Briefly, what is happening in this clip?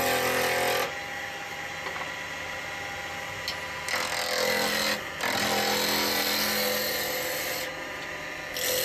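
Wood lathe running while a spindle gouge cuts a small bowl blank, the scraping cut coming and going in short strokes as the tool is pressed in and eased off.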